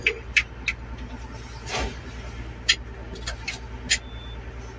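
Irregular sharp clicks and taps of hands and tools working on the exposed valve train (rocker arms and push rods) of a truck diesel engine while its tappets are being set, over a steady low hum.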